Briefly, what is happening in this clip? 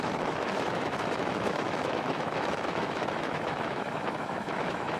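CH-47D Chinook twin-rotor helicopter running in flight, heard from a camera on top of the fuselage.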